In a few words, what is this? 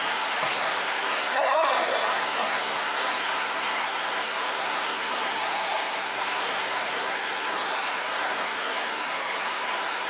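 players' voices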